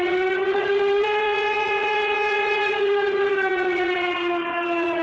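Fire siren sounding one long wail: the pitch holds steady, then slowly winds down through the second half.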